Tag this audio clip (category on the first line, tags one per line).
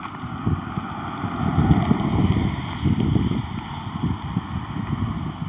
Sound effects > Vehicles
vehicle
car
drive